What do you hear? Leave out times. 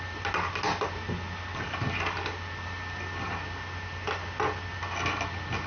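Plastic K'nex pieces clicking as black rods are snapped into red connectors and set down on a wooden tabletop: scattered sharp clicks and taps, some in quick little clusters.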